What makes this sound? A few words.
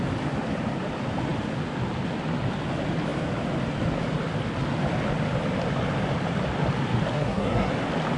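creek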